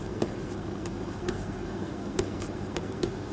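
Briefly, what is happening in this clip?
Stylus writing on a tablet pen surface: a series of faint light taps and scratches.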